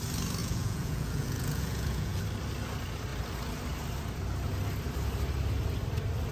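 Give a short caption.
Steady low rumble of street traffic with indistinct voices in the background.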